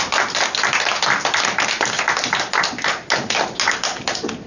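A group of children clapping their hands, a quick, dense run of claps for about four and a half seconds that thins out near the end.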